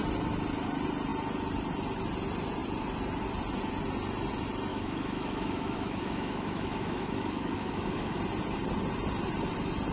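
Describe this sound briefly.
MTZ Belarus walk-behind tractor's small engine running steadily as it drives along the road, heard from the seat behind it with road and wind noise.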